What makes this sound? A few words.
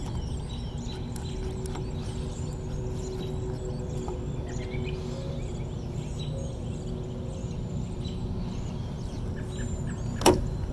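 fidget spinner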